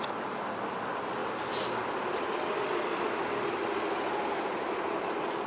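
An elevated subway train rumbling over the steel viaduct above a busy street, a low drone that swells through the middle, over steady traffic noise. A short sharp click about one and a half seconds in.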